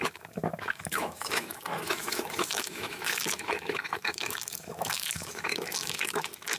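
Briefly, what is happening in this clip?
Close-miked wet chewing and mouth sounds of a person eating tuna-mayo rice, mixed with chopsticks stirring the soft, wet mixture in a bowl, a dense run of small clicks and squelches.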